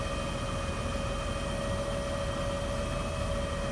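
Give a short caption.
Cummins ISB diesel of a Ford F750 running with the hook hoist's hydraulic pump whining steadily as the hoist arm moves.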